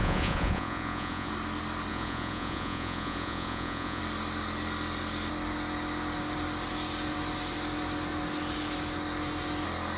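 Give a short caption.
Central Pneumatic 20 oz HVLP gravity-feed spray gun hissing as it sprays paint in three long passes.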